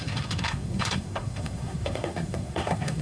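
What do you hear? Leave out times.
Irregular light clicks and taps from washers and nuts being handled and fitted onto the studs of a cardboard template, with hands pressing on the cardboard, over a steady low hum.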